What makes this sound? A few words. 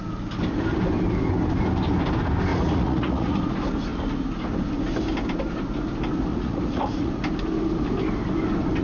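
headphone plug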